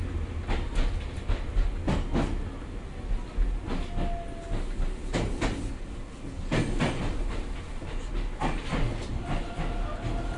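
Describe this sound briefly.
JR East E127 series electric train rolling along, heard inside the car: a steady low rumble with the click of wheels over rail joints as it slows a little.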